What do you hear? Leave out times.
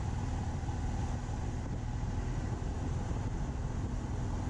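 BMW R 1200 C's boxer twin engine running steadily under way at cruising speed, its note shifting slightly a few times.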